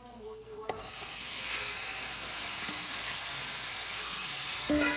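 Pigeon peas tipped into hot caramelized sugar in a pot, setting off a sudden loud, steady sizzling hiss about a second in. Near the end there is one sharp metal clank with a short ring.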